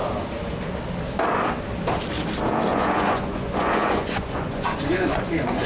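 Kitchen knife slicing through rolls of egg gimbap (nori wrapped around shredded egg instead of rice) onto a plastic cutting board: several slicing strokes, about a second apart, starting about a second in.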